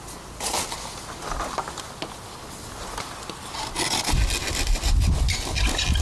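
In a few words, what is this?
scraping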